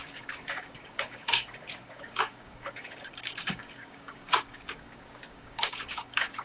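Computer keyboard keys tapped sparsely and irregularly, singly and in short runs, over a faint steady hum.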